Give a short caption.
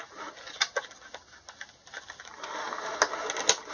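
Clear plastic packaging of an action-figure box being handled as the inner plastic tray is slid out of the cylindrical tube: irregular sharp plastic clicks and scraping rustles.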